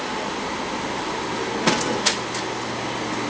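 Steady background hiss with a faint low hum, broken about halfway through by three short crisp clicks or crinkles as the gift box is handled.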